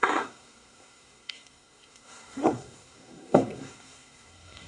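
A few separate knocks and clinks of metal on metal as a wrench is put down and the lathe's cast-iron compound rest is handled on the steel angle plate. The louder knocks come about a quarter second, two and a half and three and a half seconds in.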